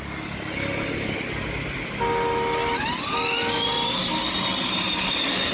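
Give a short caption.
Child's battery-powered ride-on Nissan GT-R toy car driving, its electric motor and gearbox giving a steady high whine over the rolling of its wheels on asphalt.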